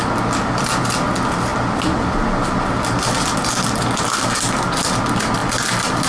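A trading card pack wrapper being peeled open by hand, crinkling softly with scattered faint crackles. A few louder crinkles come about four seconds in and again near the end.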